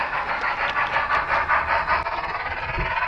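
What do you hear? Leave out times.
HO-scale model train running along the layout's track.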